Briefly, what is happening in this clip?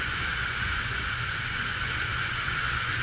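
Steady wind rushing over a helmet-mounted camera microphone during a parachute canopy descent.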